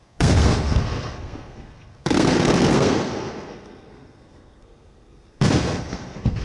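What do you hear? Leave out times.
Aerial fireworks shells bursting, each a loud boom with a long fading echo.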